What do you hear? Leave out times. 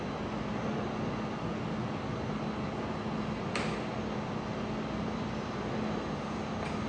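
Laser welding machine's cooling fans and electrics running steadily: an even whoosh of fan noise with a constant low hum. A few faint clicks and knocks come as a monitor and its cables are handled.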